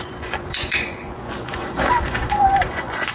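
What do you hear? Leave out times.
Dog whining softly in a few short, high whimpers.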